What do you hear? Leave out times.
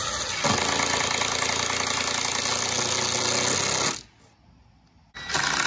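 Cordless drill driving screws into a pine wood frame.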